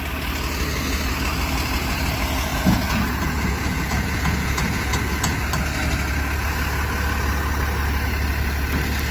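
Rollback tow truck's engine running steadily while its winch pulls a pickup backwards up the tilted flatbed, with a few light knocks along the way.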